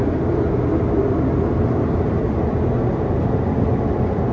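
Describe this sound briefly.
Steady in-flight cabin noise of a Boeing 737-200 in cruise, heard inside the lavatory: an even, low rumble and rush of engines and airflow that does not change.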